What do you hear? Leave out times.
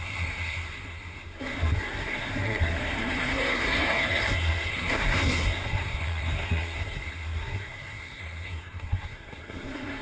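Dirt bike engine revving up through the gears in several runs and easing off between them, under heavy wind noise on a helmet-mounted microphone.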